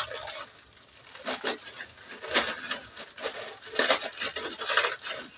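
Plastic instant-noodle seasoning sachets crinkling and tearing as they are opened and squeezed over a pot, in irregular crackles.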